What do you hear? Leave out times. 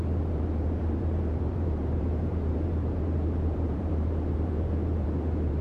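A loud, steady low drone: a deep hum with a rough rumble over it, and no beat or rhythm.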